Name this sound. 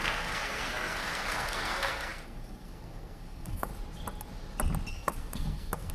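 table tennis ball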